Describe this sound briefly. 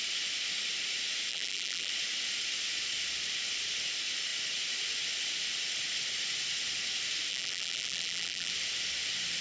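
Steady rush of river water pouring over a small weir and around rocks, an even hiss that does not change.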